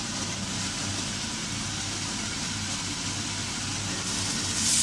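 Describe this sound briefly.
Grated raw mango frying in oil in a wok and being stirred with a wooden spatula.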